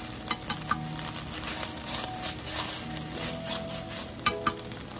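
A bundle of wooden chopsticks stirring and scraping crumbled minced chicken around a frying pan, with frequent clicks of the sticks against the pan; the meat is cooked dry, with no liquid left. A short high beep near the end.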